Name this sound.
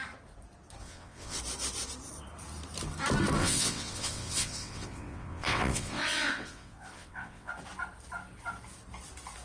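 poultry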